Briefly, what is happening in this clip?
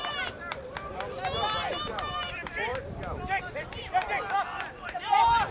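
Several voices shouting across the field during play, overlapping and hard to make out, with frequent short clicks.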